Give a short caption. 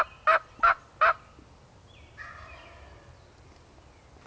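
Wild turkey calling.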